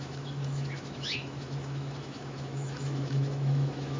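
Small birds chirping: short high-pitched calls, with a falling chirp a little over a second in and a quick double chirp near three seconds, over a steady low hum.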